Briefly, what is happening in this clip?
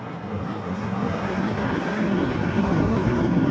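Road traffic passing close by.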